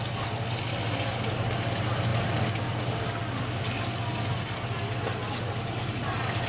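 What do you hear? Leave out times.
Tap water running steadily into a stainless-steel sink, with a steady low hum underneath and light splashing later on as hands are rinsed under the stream.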